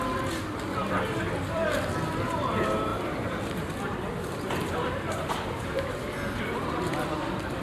Alma, Woluwe-Saint-Lambert, Belgique - Students and metro
Conversations, a few birds, metro and a plane.
Tech Note : SP-TFB-2 binaural microphones → Sony PCM-D100, listen with headphones.
Brussel-Hoofdstad - Bruxelles-Capitale, Région de Bruxelles-Capitale - Brussels Hoofdstedelijk Gewest, België / Belgique / Belgien, January 2022